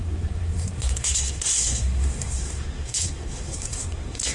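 Light crinkling and rustling of a small gold paper needle packet as fine beading needles are handled and counted, with a few soft ticks scattered through it.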